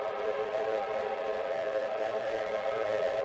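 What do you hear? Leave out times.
Victorian Railways R class steam locomotive whistle held almost continuously, a chord of several steady notes that wavers slightly in pitch and dips briefly a few times.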